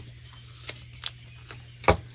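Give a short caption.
Hands working scrapbooking supplies on a craft table: scattered clicks, taps and rustles of paper and tape being handled.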